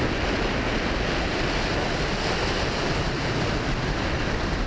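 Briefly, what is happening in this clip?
Airflow rushing over the microphone of a camera riding on a model glider in flight: a loud, steady wind rush with no engine tone.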